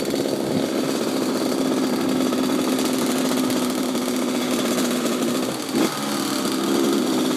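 Dirt bike engine running at a steady, even pitch while being ridden along, heard from on the bike.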